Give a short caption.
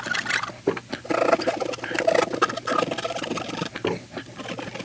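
Cotton swab scrubbing over solder joints on the underside of a circuit board: faint, irregular scratchy rubbing with small ticks.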